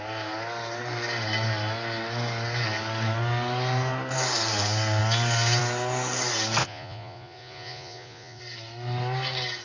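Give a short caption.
Backpack brush cutter's small petrol engine running at high revs, its pitch wavering as the cutting head works through dense weeds.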